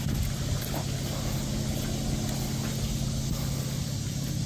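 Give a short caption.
A motor running with a steady low hum.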